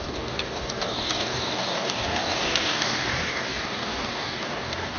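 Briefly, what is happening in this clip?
HO scale model train running along its track.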